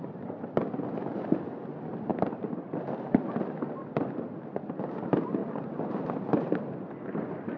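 Fireworks going off: about a dozen sharp bangs and cracks at irregular intervals, over a steady hubbub of crowd noise.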